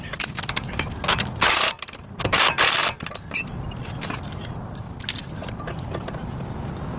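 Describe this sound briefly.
Metal clinking and rattling of hand tools and car parts being handled during front CV axle work.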